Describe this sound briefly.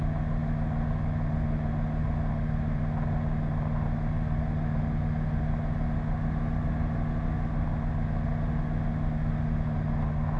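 PS-28 Cruiser light aircraft's Rotax 912 flat-four engine and propeller running steadily: a loud, even drone with two strong low hums that hold the same pitch throughout.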